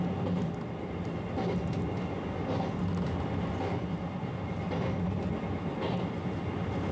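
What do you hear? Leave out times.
Izukyu Resort 21 electric train running at speed, heard from the front of the train: a steady running hum with the clickety-clack of the wheels over rail joints.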